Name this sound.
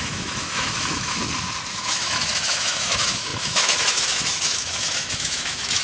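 shopping cart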